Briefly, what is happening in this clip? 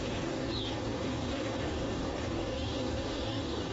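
Open-air ambience.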